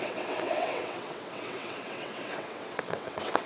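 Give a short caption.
Hands working the camper's canvas and heavy-duty thread close to the microphone: a soft rustle.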